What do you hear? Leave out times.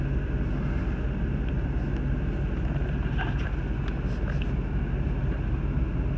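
Truck engine idling, a steady low hum heard from inside the cab.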